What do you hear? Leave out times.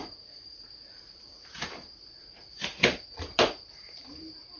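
Scattered light clicks and knocks of kitchen utensils and cookware being handled, about a dozen at uneven intervals, over a faint steady high-pitched tone.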